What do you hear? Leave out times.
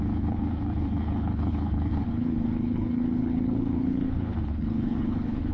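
1986 Honda Shadow 700's V-twin engine running under way.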